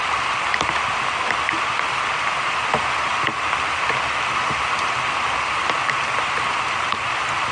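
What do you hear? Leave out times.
Heavy rain falling on a creek's surface: a steady hiss dotted with many sharp, scattered drop hits.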